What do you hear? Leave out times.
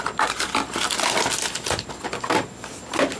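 Packaging of a Panini Select trading-card hobby box being handled and opened by hand.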